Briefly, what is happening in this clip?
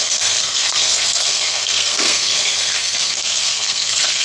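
Fish pieces deep-frying in mustard oil in a metal kadhai, a steady crackling sizzle; the fish is fully fried and ready to be lifted out.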